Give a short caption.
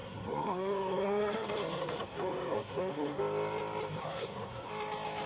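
Car spinning doughnuts on tar.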